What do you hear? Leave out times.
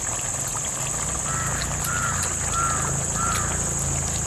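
Wood fire crackling under a clay pot of simmering chicken curry, with a steady high insect drone and a few bird chirps.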